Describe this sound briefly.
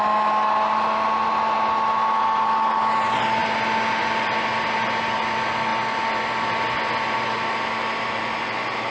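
Handheld hair dryer switched on.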